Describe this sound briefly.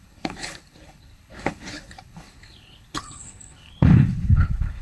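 Small kitchen knife cutting tomatoes on a cutting board, with scattered clicks and knocks as the pieces are handled.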